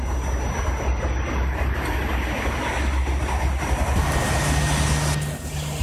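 Electric passenger train rumbling along the station tracks. About four seconds in a steady low hum joins, as the EN57 electric multiple unit runs in alongside the platform.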